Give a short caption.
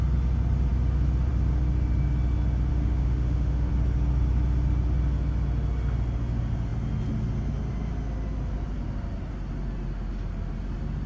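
A moving city bus heard from inside the cabin.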